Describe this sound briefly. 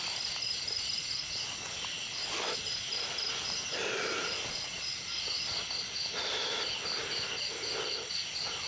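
Night insects, crickets among them, trilling steadily.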